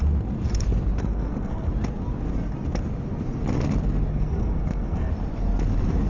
Elm St, Dallas, TX, USA - USA Luggage Bag Drag #11 (Night)
Recorded as part of the 'Put The Needle On The Record' project by Laurence Colbert in 2019.
Texas, United States, 2 October